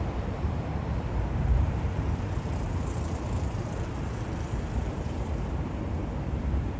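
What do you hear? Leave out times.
Steady street traffic noise: a continuous rumble of cars passing on a busy city road.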